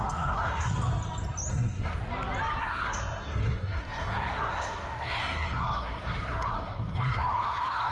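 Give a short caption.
Athletic shoes squeaking in short chirps on a hardwood gym floor during a volleyball rally.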